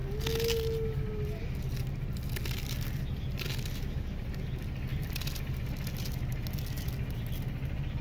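Fresh spinach leaves being cut by hand with a small knife: irregular crisp snaps and rustles of the leaves over a steady low hum, with a brief steady tone near the start.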